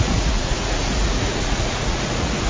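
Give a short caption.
A large waterfall in heavy flow, pouring over rock ledges into a churning pool: a loud, steady rush of water.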